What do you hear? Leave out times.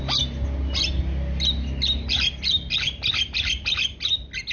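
Young Javan myna singing hard, a long rapid run of short chattering, squeaky and whistled notes.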